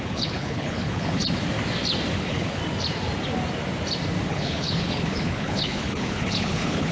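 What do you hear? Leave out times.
A steady low rumble of wind on the microphone.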